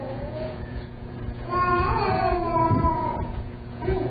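A faint, drawn-out high-pitched cry during a pause in the preaching: a brief one near the start, then a longer, slowly wavering one from about two seconds in that lasts over a second.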